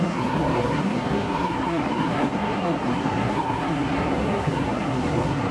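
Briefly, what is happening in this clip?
A Taiwan Railways commuter electric multiple unit pulls into the platform and slows, its wheels and running gear giving a loud, steady rumble.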